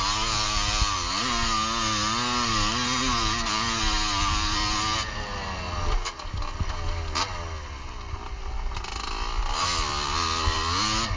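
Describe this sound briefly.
1981 Yamaha YZ250's single-cylinder two-stroke engine revving hard under way, its pitch rising and falling with the gears and throttle, and easing off briefly a few times. A steady low wind rumble runs underneath.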